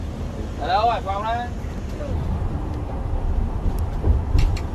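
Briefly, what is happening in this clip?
Coach bus engine and road noise heard from inside the cabin.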